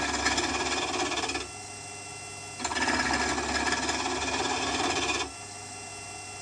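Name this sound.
wood lathe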